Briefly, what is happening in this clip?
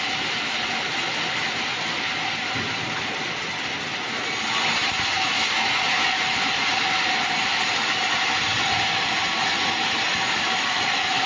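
Sawmill band saw running and ripping merbau hardwood planks: a steady whine with a hiss of the blade in the wood.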